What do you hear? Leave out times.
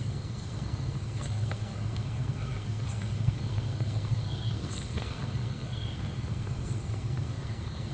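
Wild birds calling.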